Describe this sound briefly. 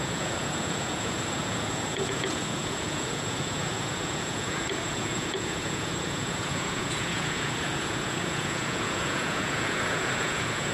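Forest background: a steady hiss with a constant high thin whine, broken by a few short sharp clicks.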